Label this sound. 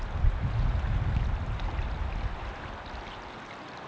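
wind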